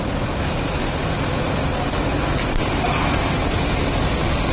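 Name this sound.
workshop ambience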